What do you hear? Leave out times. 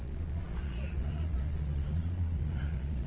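City street ambience: a steady low rumble of road traffic and buses, with snatches of passers-by talking.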